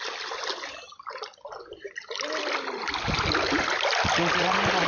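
Shallow seawater sloshing and trickling around wading legs, faint at first and growing louder through the second half.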